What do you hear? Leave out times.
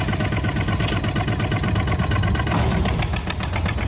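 Kubota ZT 155 DI single-cylinder diesel engine on a two-wheel walking tractor running steadily under way, with a rapid, even chugging beat. An occasional knock sounds over it.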